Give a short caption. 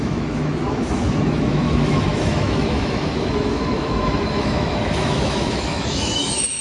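Electric SBB trains in an underground station: a double-deck train runs along the platform with squealing wheels and whining drive tones.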